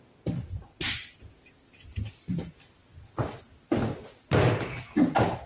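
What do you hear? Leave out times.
Irregular clicks and knocks from small hardware and tools being picked up and handled while fetching the nuts for a light fixture.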